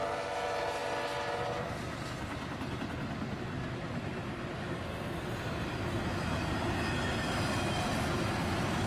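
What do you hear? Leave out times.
A CSX diesel freight locomotive's air horn sounds a multi-note chord in three long blasts, the last one dropping in pitch as the locomotive passes.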